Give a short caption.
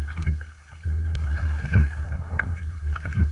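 Sliding-seat rowing wherry under way.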